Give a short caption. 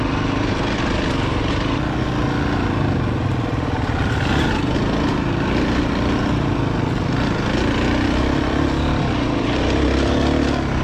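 Dirt bike engine running while being ridden, its pitch rising and falling again and again as the throttle is opened and closed.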